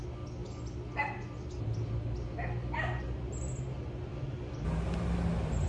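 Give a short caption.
A puppy, taken for a Jack Russell terrier, barking in short, high yaps.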